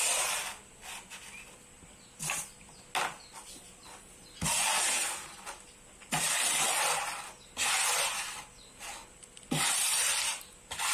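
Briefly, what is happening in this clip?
Carrom coins slid across a powdered carrom board as they are pushed into the centre circle: about a dozen short scraping slides at irregular intervals.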